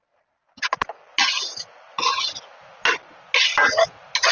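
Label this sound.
stirring spoon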